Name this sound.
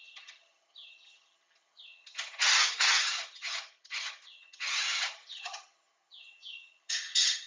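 power ratchet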